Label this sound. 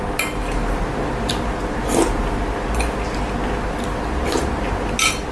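spoon and bowl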